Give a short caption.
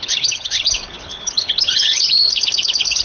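European goldfinch singing.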